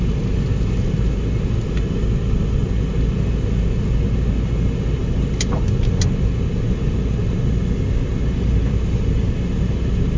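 Steady low rumble of a car driving along a road, engine and tyre noise heard from inside the cabin. Two short clicks a little past halfway.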